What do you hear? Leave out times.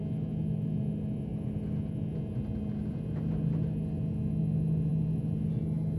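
Hotel passenger lift travelling upward, heard from inside the car: a steady low hum with faint whining tones.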